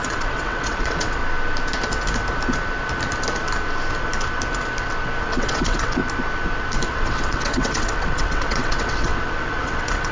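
Typing on a computer keyboard: a run of faint, quick, irregular key clicks, with a steady high-pitched tone underneath.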